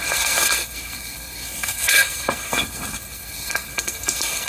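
Metal lower-unit gearcase of a 1982 Evinrude 35 HP outboard being pulled off the midsection: a brief scrape, then a sharp metallic clink about two seconds in and several lighter clicks and knocks after it.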